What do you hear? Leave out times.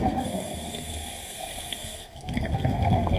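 Scuba diver breathing through a regulator underwater: a hiss on each inhale.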